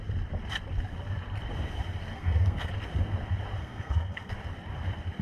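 Water rushing and splashing along the hull of an outrigger sailboat (paraw) under sail, with wind buffeting the microphone in a low rumble and a few light knocks.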